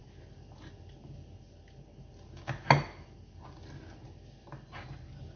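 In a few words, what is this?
fork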